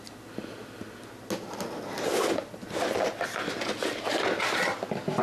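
Packaging being handled while a small cardboard subscription box is unpacked: a sharp click about one and a half seconds in, then irregular rustling and crinkling.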